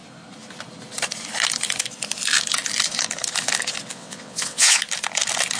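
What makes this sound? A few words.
card pack wrapper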